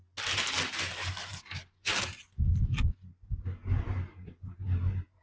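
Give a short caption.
Plastic packaging crinkling and rustling in bursts over a low hum, stopping abruptly several times.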